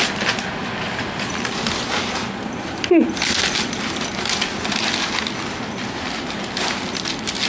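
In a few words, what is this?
paper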